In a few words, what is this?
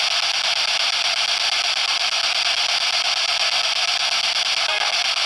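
static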